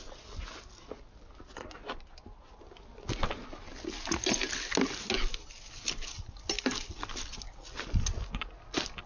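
Irregular crunching, rustling and clicking of handling or footsteps in dry debris, loudest about four to six seconds in. No chainsaw is running.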